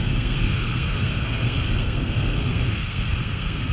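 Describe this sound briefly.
Airflow rushing steadily over a body-worn camera's microphone in a speed-flying descent, a continuous loud rush with a low rumble of wind buffeting that swells and dips.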